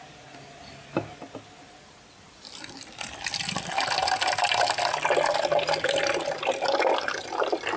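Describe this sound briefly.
Warm water poured from a thermos flask into an empty plastic bottle: a few small clicks.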